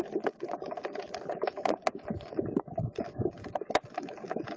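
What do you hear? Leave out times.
Underwater sound over a coral reef picked up by a phone's microphone: a constant dense crackle of sharp clicks over a muffled low rumble.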